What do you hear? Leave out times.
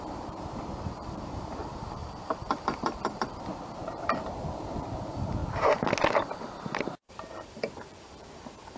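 Single-burner propane camp stove running steadily under a steel pot, with a few isolated clicks and a quick run of ticks.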